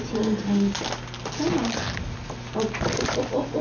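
Laminated cards and a plastic-covered sheet being picked up and handled, rustling and crinkling about a second in and again around three seconds in. A short, low hummed vocal sound comes at the start.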